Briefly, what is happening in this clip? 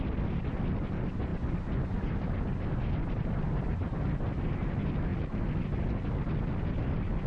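Wind buffeting the microphone of a three-wheeled motorcycle at road speed, a loud, steady low rumble with the engine and tyre noise buried beneath it.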